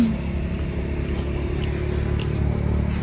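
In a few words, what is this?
crickets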